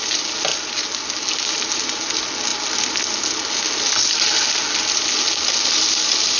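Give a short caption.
Bacon and sausages sizzling and crackling on a Farberware electric nonstick griddle, with a few sharp clicks as metal tongs turn the bacon strips. A faint steady hum sits under the sizzle, which is the griddle's own humming that the owner finds unusually loud.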